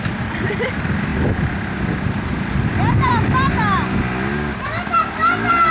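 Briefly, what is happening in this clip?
A quad bike's engine revving.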